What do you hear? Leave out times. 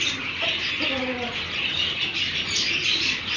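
Desi chickens in a yard: scattered short clucks over a constant high chorus of chick peeping.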